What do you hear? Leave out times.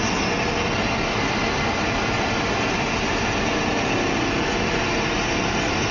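CNC vertical milling machine running.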